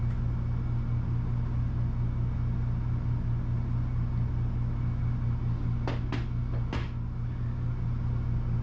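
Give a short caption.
Steady low mechanical hum.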